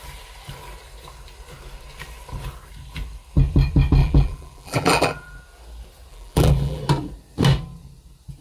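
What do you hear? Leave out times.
Chicken pieces, onion, carrot and bell pepper frying quietly in a pot, with a spatula stirring and scraping.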